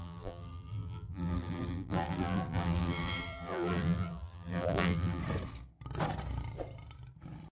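Tiger roaring repeatedly, deep and loud, the sound cutting off abruptly near the end.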